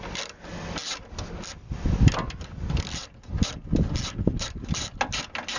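A small bolt and washer being unscrewed by hand from the front panel frame of a Land Rover Defender: irregular metallic clicks and scraping from the threads and washer, with fingers rubbing on the metal.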